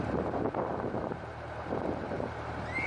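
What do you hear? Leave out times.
Narrowboat engine running steadily under way, with wind buffeting the microphone.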